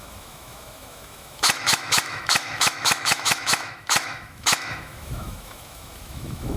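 Airsoft gun firing a string of about a dozen sharp shots, roughly four a second, then a second quick string starting near the end.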